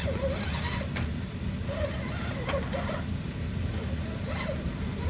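RC rock crawler's small electric motor and gears whining in short bursts as it crawls over rock, with sharp clicks and scrapes of tyres and chassis on stone, over a steady low rumble.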